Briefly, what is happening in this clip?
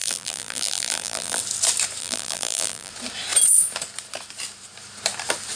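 Cardboard box of powdered milk being opened by hand: a run of clicks, rustles and crinkles of card and packaging.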